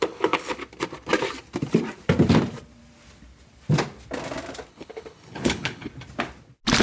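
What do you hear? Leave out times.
Juice carton being taken out of a refrigerator: scattered knocks, rattles and handling sounds.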